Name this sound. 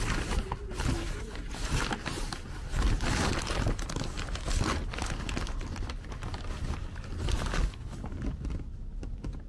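paper bag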